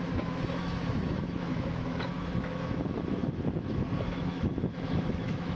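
JCB backhoe loader's diesel engine running steadily while its rear digging arm works into an earth-and-stone bank, with a few faint knocks.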